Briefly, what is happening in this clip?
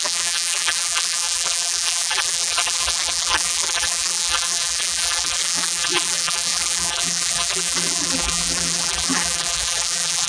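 Chopped onions sizzling in hot oil in a kadai, stirred with a metal spatula that scrapes the pan now and then.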